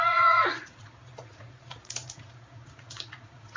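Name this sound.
slime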